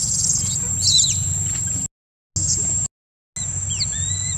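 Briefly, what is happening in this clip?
Steady high-pitched insect drone over a low hum.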